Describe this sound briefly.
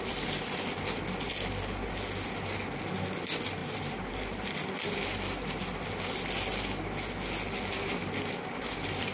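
Metallic foil gift wrap crinkling and tearing as it is pulled off by hand, with paper and cardboard packaging rustling, in irregular sharp crackles over a steady low background hum.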